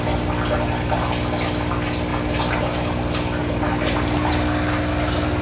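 Electric aquarium air pump humming steadily, with air bubbling and trickling in water, and a sharp tap at the start followed by light clicks of plastic tubs being handled.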